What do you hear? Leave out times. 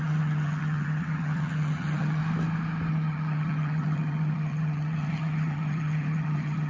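Rice combine harvester engine running at a steady pitch: one constant low hum under an even whir of machinery, with no change in speed.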